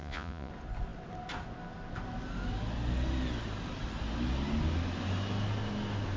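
A car or other motor vehicle passing close, its engine giving a low hum that rises and falls in pitch, with two sharp clicks about a second apart before the engine sound builds.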